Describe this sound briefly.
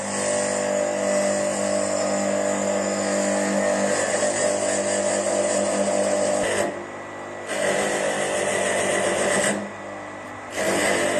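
Bench electric motor humming steadily while hacksaw parts are pressed against its spinning polishing pad and wire brush wheel. This gives three spells of grinding hiss.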